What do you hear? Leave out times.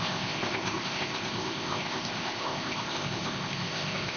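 Small aquarium water pump or filter running steadily with a faint hum, water trickling and splashing back into a shallow turtle tank.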